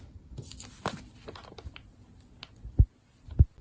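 Items being handled on a wooden floor: a crinkling, rustling sound of packaging or fabric over the first couple of seconds, then two short low thuds about half a second apart as things are set down.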